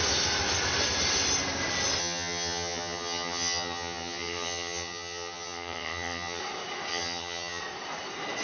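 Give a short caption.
Amtrak California Zephyr passing.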